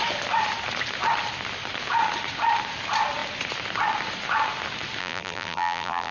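Steady rain falling, with drops pattering close by. Over it an animal gives short, pitched calls about twice a second, often in pairs.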